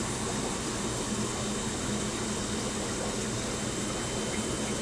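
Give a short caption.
Steady bubbling and running water from aquarium filtration, over a low, even mechanical hum.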